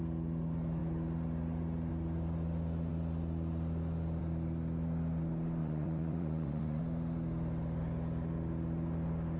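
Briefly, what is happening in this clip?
Steady engine drone: a loud, even low hum with a faint regular pulsing.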